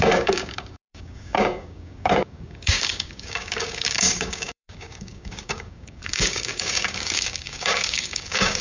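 Brittle, dried-out slime crackling and crunching as a hand squeezes and crushes it into flakes, in about eight separate bursts with short pauses between them.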